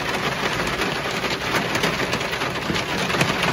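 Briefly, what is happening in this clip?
Heavy rain falling on a car's side window, heard from inside the car.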